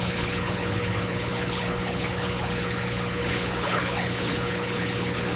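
Aquarium pumps and filters running, with a steady hum and water flowing.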